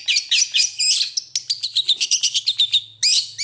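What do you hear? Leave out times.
Long-tailed shrike (cendet) singing: loud, fast chattering volleys of high, rapidly repeated notes, the phrases dipping and rising in pitch, broken by several short pauses.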